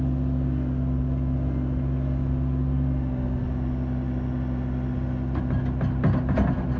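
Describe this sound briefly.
Cat 236B skid steer's diesel engine running steadily as its loader bucket empties a load of dirt into a steel dump truck bed.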